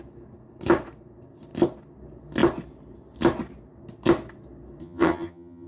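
Chef's knife slicing a nopal cactus pad into long strips and striking the cutting board: eight sharp, evenly spaced chops, a little more than one a second.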